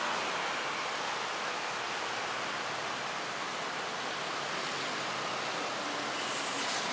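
Steady wash of city road traffic: cars, trucks and scooters passing on a busy multi-lane street, heard as an even hiss.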